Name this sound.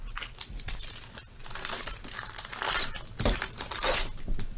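card pack wrapper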